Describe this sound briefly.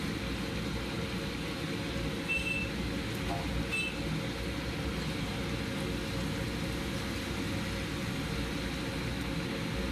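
Steady sizzle of chicken pieces deep-frying in a large karahi of hot oil, under a constant hum of street traffic and engines.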